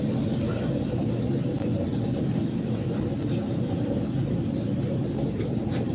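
Coloured pencil shading on paper, a soft scratching that comes and goes, over a steady low hum.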